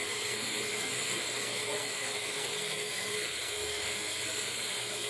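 Bench drill press motor running steadily with a constant hum, drilling into the bushing of a motorcycle engine-support bracket held by hand under the chuck.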